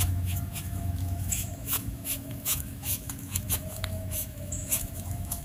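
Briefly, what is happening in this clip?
Knife blade cutting a resinous polypore (Ischnoderma resinosum) off a rotting log: faint, irregular scratchy ticks as the blade works through the soft fungus where it joins the wood.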